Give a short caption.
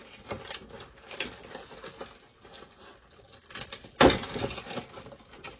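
Hands unpacking a doll's packaging and accessories: plastic and cardboard rustling and crinkling, with many small clicks and knocks, and louder bursts of rustling a few times.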